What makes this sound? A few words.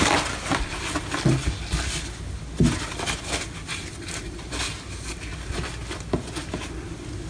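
whetstone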